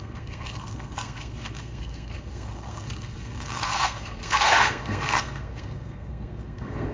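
The hook-and-loop fastener of a waist-trainer belt ripped open in short tearing bursts, the two loudest about three and a half and four and a half seconds in, over a low steady hum.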